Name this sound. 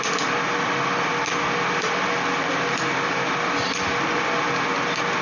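workbench handling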